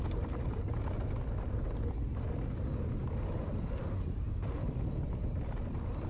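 Wind rushing over the microphone on a fast mountain bike descent, with the tyres rolling over a dirt trail and the bike chattering over bumps, a steady loud rumble throughout.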